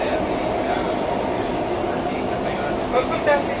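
Inside a Dubai Metro carriage, the train running with a steady hum. Near the end come a few short, louder sounds, the last of them the loudest.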